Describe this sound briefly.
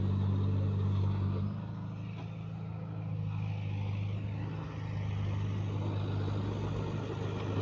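Heavy earthmoving machinery engines running steadily.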